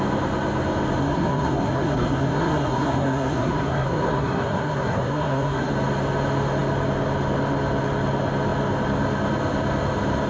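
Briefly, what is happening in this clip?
Siemens iQ300 front-loading washing machine running its spin cycle: a steady motor hum with fixed whining tones over the rush of the spinning drum, level and unchanging.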